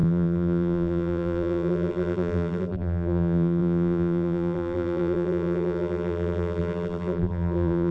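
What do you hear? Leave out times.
Mini John Cooper Works R56's turbocharged 1.6-litre four-cylinder engine, heard from inside the cabin being driven hard. The revs rise and fall.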